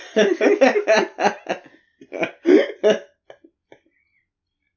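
Hearty laughter in rapid bursts, loudest in the first two seconds, with a few more near the middle, then dying away.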